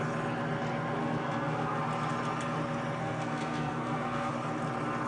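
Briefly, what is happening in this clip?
Floor-standing drill press running at a steady speed, an even motor hum, as the bit is fed down through a wooden bass guitar body to drill small pilot holes.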